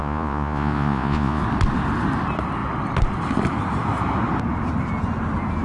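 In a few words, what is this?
football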